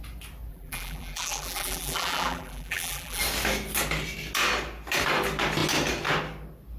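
Flexible stainless-steel shower hose rattling and scraping in several bursts as it is handled, with the sharpest metallic clack about four seconds in.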